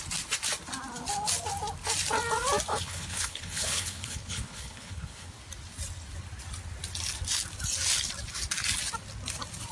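Chickens clucking: a few short clucks about one and a half seconds in and more starting near the end, over crackling and rustling in dry fallen leaves.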